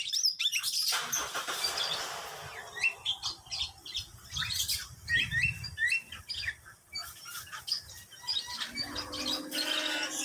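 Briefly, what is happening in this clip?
Several caged birds in a mixed aviary calling over one another: a busy run of chirps, whistles and squawks.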